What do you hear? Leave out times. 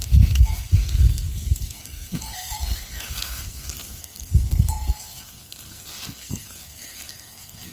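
Outdoor field ambience.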